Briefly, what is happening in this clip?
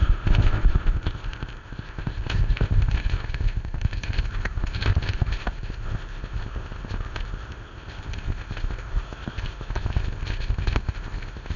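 Mountain bike descending a rough dirt trail: wind rumbles steadily on the camera's microphone while the bike clatters and knocks over bumps.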